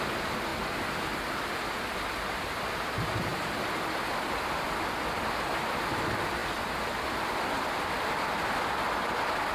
Under the highway next to the firth of the Bilina river.
Severozápad, Česko, 8 July, ~18:00